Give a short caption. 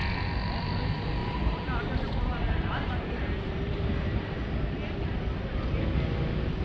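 Outdoor street ambience: a steady rumble of road traffic with the voices of people around.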